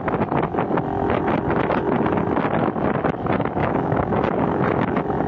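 A vehicle engine running steadily, with wind buffeting the microphone.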